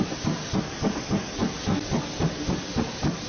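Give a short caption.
GWR steam locomotive working steadily.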